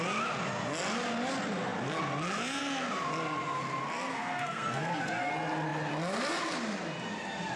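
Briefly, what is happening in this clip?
Small Smart ForTwo city car doing donuts, its engine revving up and down over and over while the tyres squeal and skid on the tarmac.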